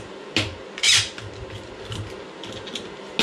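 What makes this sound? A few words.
impact driver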